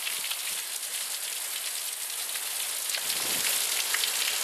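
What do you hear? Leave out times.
Heavy rain pouring down, a steady dense hiss of downpour on pavement and standing water.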